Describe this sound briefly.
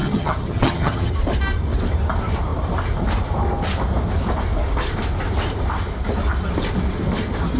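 Narrow-gauge steam train running.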